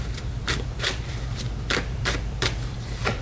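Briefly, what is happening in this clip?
A tarot deck being shuffled by hand.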